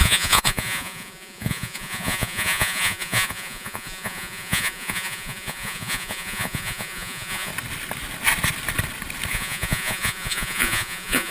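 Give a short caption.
2012 Specialized SX Trail mountain bike rolling down dirt singletrack: steady tyre noise with scattered rattles and clicks from the bike.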